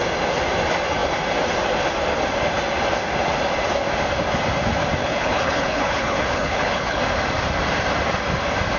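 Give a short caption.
Freight train of open gondola wagons rolling past in a steady rumble, with the wheels clattering over rail joints.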